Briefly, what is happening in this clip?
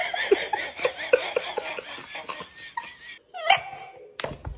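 A person laughing in rapid, repeated bursts.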